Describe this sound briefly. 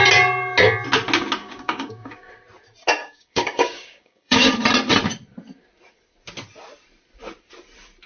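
Metal tiered steamer pot and its lid clanking as they are set on a gas stove and closed.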